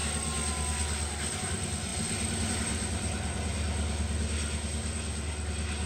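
Norfolk Southern diesel-electric locomotives running light in a multi-unit consist, passing close beneath with a steady, deep engine rumble.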